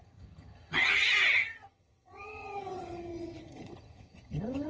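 Tomcats caterwauling in a fight standoff: a short, loud, harsh cry about a second in, then a long low yowl that slowly falls in pitch, and another drawn-out yowl rising and held near the end.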